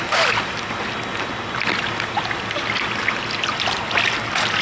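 Small scattered clicks and rustles of hands fastening a volleyball net's cord and clip to a plastic pool pole, over a faint wash of pool water.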